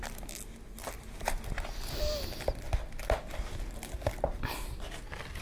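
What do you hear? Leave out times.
Thin plastic mesh moss pole being handled and pressed together, its pieces crinkling, creaking and clicking irregularly, with a few sharper clicks, as the stiff plastic is forced shut.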